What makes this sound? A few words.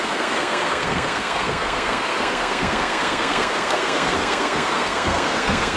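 stream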